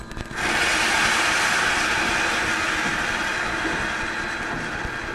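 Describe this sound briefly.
Steam locomotive letting off steam.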